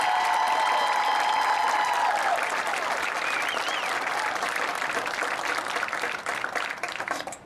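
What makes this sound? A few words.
crowd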